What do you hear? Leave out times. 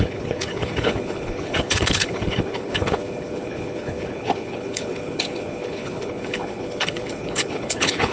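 Scattered light clicks and small metallic rattles from hands handling the opened mechanism of a Singer Simple sewing machine, over a faint steady hum.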